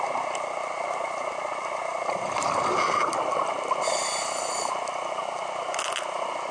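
Underwater sound through a diving camera's housing: a steady hiss. About two and a half seconds in there is a louder rush of scuba exhaust bubbles, then a brief high buzz and a sharp click later.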